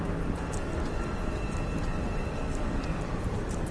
Brighton railway station concourse, atmosphere, enter through barriers and walk to the front carriage of the 14:50 London bound train on platform 4.
7 March 2009